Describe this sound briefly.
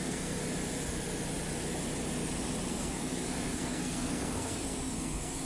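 Wood-Mizer LT35 portable band sawmill running steadily, its engine under load as the band blade saws through a black walnut log.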